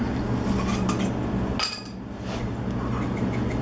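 A glass spice jar clinking lightly as dried herbs are shaken from it over a ceramic mixing bowl, with one sharp clink a little under two seconds in. A steady low hum runs underneath.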